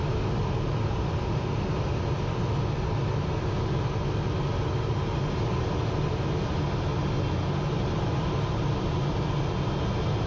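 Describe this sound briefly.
Cessna P210 Silver Eagle's Rolls-Royce turboprop engine and propeller running steadily while the aircraft taxis, heard inside the cabin as a loud, even, low drone.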